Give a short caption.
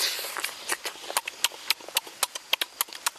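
Person eating grilled pork rib with loud lip-smacking chewing.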